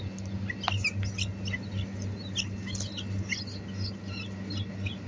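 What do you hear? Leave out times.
Bulbul nestlings giving many short, high chirps while begging with gaping bills, over a steady low hum.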